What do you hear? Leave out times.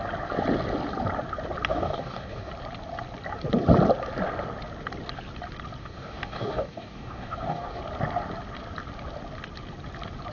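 Muffled underwater water noise picked up by a camera held underwater.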